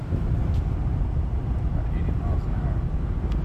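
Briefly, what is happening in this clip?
Steady in-cabin highway noise of a 1996 Ford Thunderbird at cruising speed.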